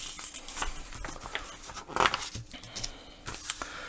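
Pages of a paper magazine being turned and smoothed flat by hand: a papery rustling and crackling that comes in several short bursts.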